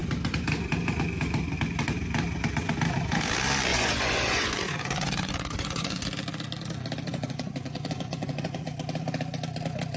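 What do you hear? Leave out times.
Junior dragster's single-cylinder engine running steadily.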